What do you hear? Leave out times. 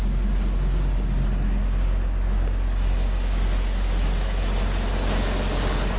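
Semi truck's diesel engine idling steadily, heard close by the tractor-trailer.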